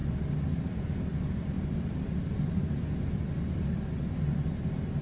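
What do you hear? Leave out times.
Air conditioner running with a steady low rumble that does not change.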